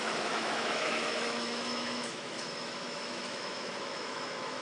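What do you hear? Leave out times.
A motorbike engine passing by.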